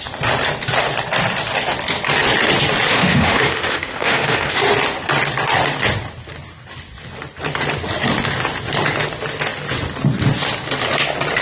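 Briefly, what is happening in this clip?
Ice cubes clinking and knocking against each other and a plastic basin as raccoons paw through them.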